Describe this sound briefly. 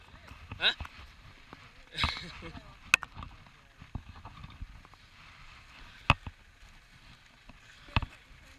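Mountain bikes and riding gear being handled.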